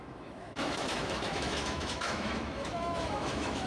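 Steel roller coaster train (X2) running along its track, a loud steady rush that sets in suddenly about a second in.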